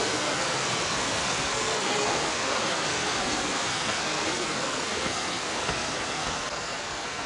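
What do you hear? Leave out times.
A large waterfall rushing steadily, an even hiss with no separate events.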